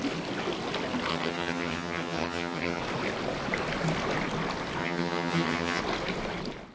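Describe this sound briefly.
River current rushing and rippling around a wading angler, a steady splashy wash of water.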